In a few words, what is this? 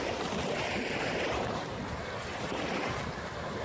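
waves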